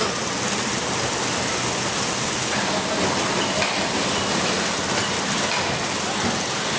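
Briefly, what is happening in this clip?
Steady hiss and hum of factory machinery on a motor stator production line, with faint steady tones and occasional light clicks.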